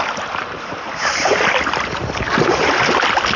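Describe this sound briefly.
River water running.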